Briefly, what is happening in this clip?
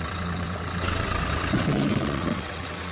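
Swaraj 744 FE tractor's three-cylinder diesel engine running steadily.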